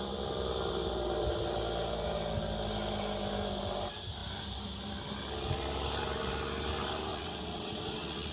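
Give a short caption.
A steady high chorus of insects trilling, with a low steady drone of held pitch underneath.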